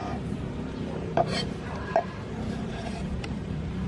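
Two sharp knocks of a steel cleaver striking a wooden chopping block, less than a second apart, as minced garlic is scraped up on the blade.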